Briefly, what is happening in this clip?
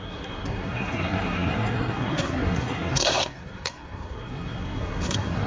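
Street traffic rumbling steadily, broken by two short hissing bursts and a few sharp clicks.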